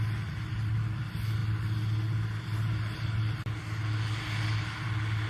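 Fiat 160-90 Turbo DT tractor's six-cylinder turbo diesel engine running steadily under load while ploughing: a steady low drone, with a brief dropout just after three and a half seconds in.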